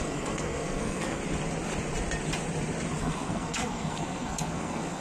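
Shallow stream running over rocks, a steady rushing hiss, with a few brief sharp clicks over it.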